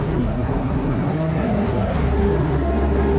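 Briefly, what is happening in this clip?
Scania DSC9 9-litre six-cylinder turbo diesel of a Scania L94IB bus, heard from inside the cabin, driving the bus through a ZF five-speed automatic gearbox.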